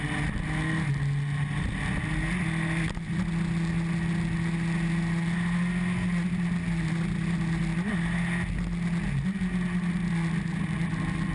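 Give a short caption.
Honda CBR954RR Fireblade's inline-four engine running under way.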